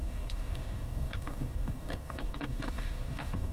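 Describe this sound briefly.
Irregular light clicks and soft knocks of a Mugen carbon fiber shift knob being spun by hand onto the threaded shift lever.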